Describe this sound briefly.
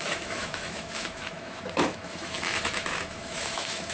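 Plastic bubble wrap crinkling and rustling as it is cut with scissors and pulled open by hand, in irregular bursts.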